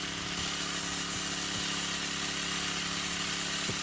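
Small petrol engine of a water pump running steadily at an even speed, pumping water into the rat burrows.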